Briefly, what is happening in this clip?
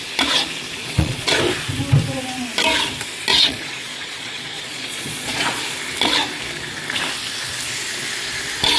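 Spatula stirring sliced jengkol (dogfruit) through spice paste frying in a wok.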